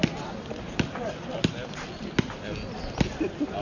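Walking footsteps picked up through a worn camera, a sharp thud about every three-quarters of a second, over steady background crowd chatter.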